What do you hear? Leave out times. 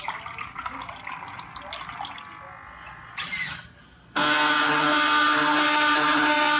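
Homemade robot bartender at work: liquid dripping and bubbling from a spirit optic into a cup, with small irregular clicks.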